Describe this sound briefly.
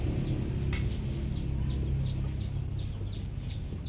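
Hand net sloshing and dipping through the water of a shrimp holding tank, with small birds chirping in the background.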